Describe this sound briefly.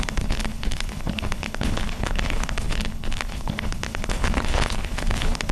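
Crackling static: a steady hiss with many irregular clicks and pops and a low hum underneath.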